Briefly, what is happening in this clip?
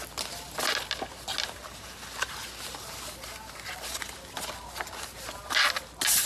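Stack of paper name slips being shuffled by hand: irregular rustling and flicking of paper, with a few louder flutters along the way.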